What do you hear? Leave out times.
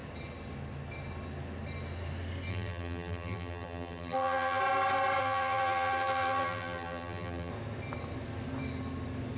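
Diesel locomotive 51's air horn, several tones sounding together, blowing the grade-crossing signal of long, long, short, long as the engine approaches.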